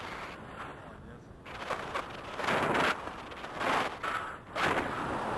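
Wind rushing and buffeting over the camera's microphone in the airflow of a tandem paraglider in flight: a loud, steady roar of noise with gusts swelling about two and a half, three and a half and four and a half seconds in.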